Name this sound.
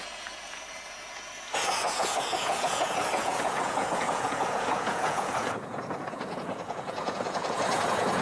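steam locomotive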